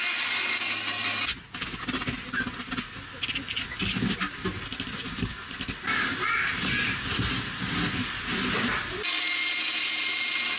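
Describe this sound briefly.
Benchtop band saw running and cutting through PVC pipe.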